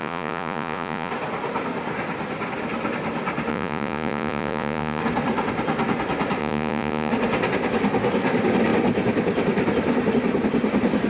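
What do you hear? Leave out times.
Steam locomotive LMS Princess Coronation class 4-6-2 No. 46233 Duchess of Sutherland running through at speed with its train.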